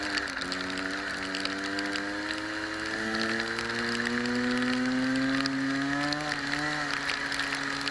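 Kart engine heard from on board, its pitch climbing steadily as the kart accelerates. The pitch dips briefly about half a second in and again around six and a half seconds in, with rapid scattered clicks over the engine throughout.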